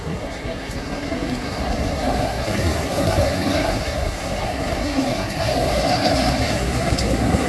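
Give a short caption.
City street traffic, with a heavy dump truck passing close by.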